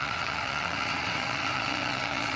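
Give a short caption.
Diesel engine of a loaded Dongfeng (DFAC) Trường Giang truck running under load as it crawls forward.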